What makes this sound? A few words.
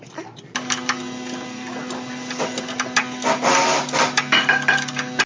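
electric motor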